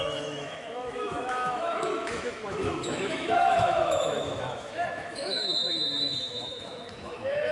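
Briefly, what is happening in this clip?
Busy, echoing gymnasium during volleyball play: players' shouts and chatter, with volleyballs bouncing and being struck on the hardwood court.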